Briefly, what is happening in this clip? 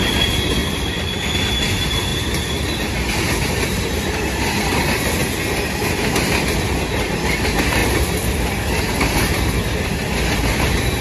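Freight cars of a long manifest train, mostly covered hoppers and tank cars, rolling past at close range: a steady loud rumble of steel wheels on the rails with clickety-clack over the joints.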